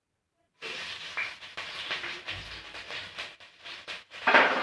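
Chopped green ingredient sizzling and crackling as it fries in hot oil in a pan. It starts about a second in, with a louder spitting burst near the end.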